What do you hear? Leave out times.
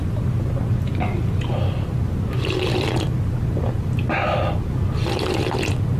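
Slurping spicy seafood noodle soup (jjamppong) broth straight from the bowl.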